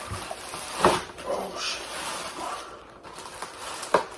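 Clear plastic cooking bag of seafood boil crinkling and rustling as it is handled and tipped into a plastic container, with two sharper crackles, one about a second in and one near the end.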